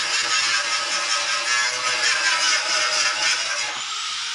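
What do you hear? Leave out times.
Angle grinder running against the bars of a metal gate, grinding off old paint.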